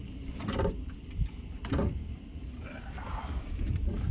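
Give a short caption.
Knocks, bumps and rustling as a large blue catfish is handled and lifted out of a landing net on a boat deck.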